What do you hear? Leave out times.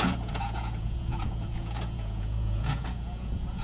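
Diesel engine of a JCB backhoe loader running steadily under load as it digs.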